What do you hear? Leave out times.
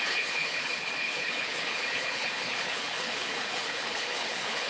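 Lionel O gauge model trains running on the layout: a steady rolling rumble of wheels on the track.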